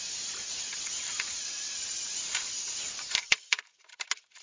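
Angle grinder working the face of a welded stainless steel hinge plate, a steady hiss that cuts off about three seconds in. Then several sharp clinks as the steel plates are handled.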